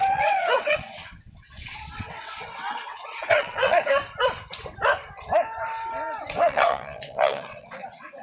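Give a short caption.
A pack of boar-hunting dogs barking and yelping in quick, overlapping barks.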